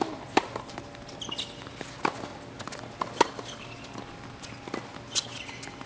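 Tennis rally on a hard court: sharp racket hits and ball bounces, with players' footsteps on the court, over a steady low hum.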